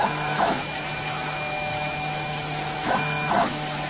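MendelMax 3D printer running a print, its stepper motors giving a faint pitched whine as the print head moves. The whine swells briefly twice, once near the start and again about three seconds in, over a steady low hum.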